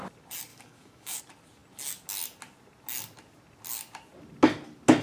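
Ratchet driver with a T25 Torx bit clicking in about six short spells as screws on an automatic transmission's locating-ring access cover are backed out, followed by two sharper, louder knocks near the end.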